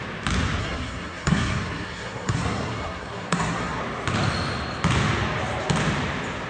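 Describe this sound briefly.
Basketball dribbled on a hardwood gym floor.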